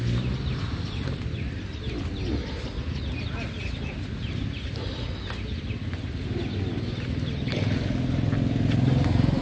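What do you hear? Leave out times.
Rubber balloons being inflated by mouth.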